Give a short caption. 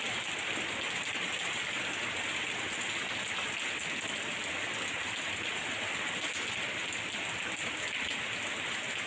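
Rain falling into a shallow puddle of standing water: a steady hiss with scattered sharp splashes of single close drops.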